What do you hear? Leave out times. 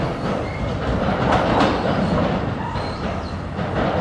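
NJ Transit commuter train pulling away from the station, a steady rumble of wheels on rail with clicks over the rail joints and a few brief high wheel squeals, growing slightly fainter as it recedes.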